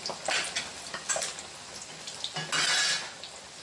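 Metal utensil knocking and scraping against a metal cooking pot as the boiling fish stew is stirred. There are a few sharp knocks and a louder clatter near three seconds in, over the faint bubbling of the pot.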